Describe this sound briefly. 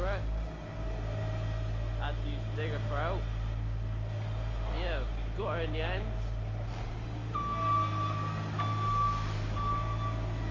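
Hamm HD12 tandem vibratory roller's diesel engine running steadily with a deep hum as it compacts rubble.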